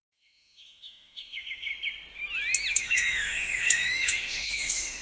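Birds chirping and singing, fading in from silence after about a second: quick repeated downward chirps at first, then several birds' warbling calls overlapping.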